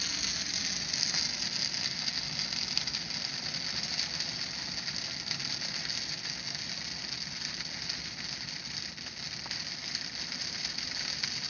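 Large open fire burning with dense, continuous crackling and hissing.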